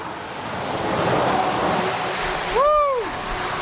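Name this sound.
ambient noise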